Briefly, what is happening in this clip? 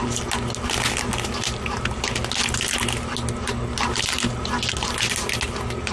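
A strip of small plastic zip bags of diamond-painting drills crinkling as it is handled, in faint, scattered crackles.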